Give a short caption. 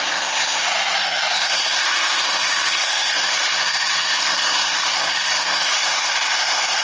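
John Deere farm tractor's diesel engine running flat out under load as it pulls a weight-transfer sled.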